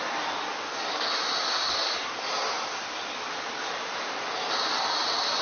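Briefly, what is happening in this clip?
A man snoring in his sleep.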